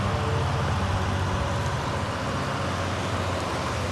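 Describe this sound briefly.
A tour boat's engine running and its propeller churning the water, the low hum and splashing wash fading steadily as the boat pulls away.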